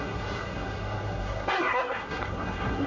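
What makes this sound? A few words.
car horn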